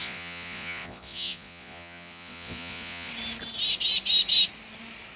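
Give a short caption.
Black-capped chickadees calling from the treetops.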